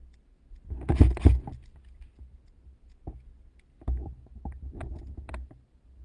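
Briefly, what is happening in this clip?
Scuffing, rubbing and footsteps of a player moving with gear close to the microphone.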